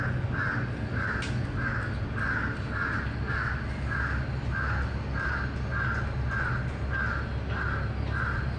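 A crow cawing over and over, about two short caws a second, stopping near the end, over a steady low rumble.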